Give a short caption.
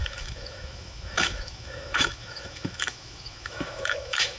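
Axe blows biting into a box elder log being bucked by hand, each a sharp chop into the wood. A few lighter strikes come first.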